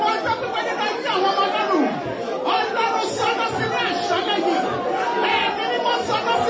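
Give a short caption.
A congregation praying aloud all at once: many overlapping voices merging into a steady, loud babble with no single voice standing out.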